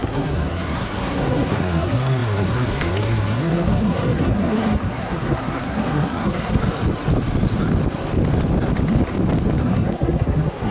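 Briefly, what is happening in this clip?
Steady wind rushing and buffeting on the microphone of a camera riding on a road bicycle at speed.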